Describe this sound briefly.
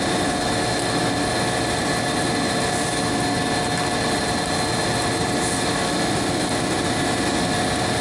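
A steady mechanical hum that holds several constant tones and does not change.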